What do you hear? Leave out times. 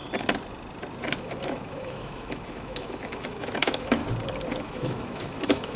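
Small screwdriver fastening a plastic access cover onto a generator's plastic casing.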